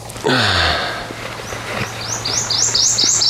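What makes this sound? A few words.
bird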